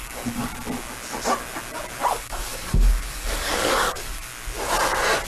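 Folded card-stock packaging of a Topps Luminaries box being opened by gloved hands: rustling and sliding of card against card, with a short thud about halfway through and two longer rustles after it.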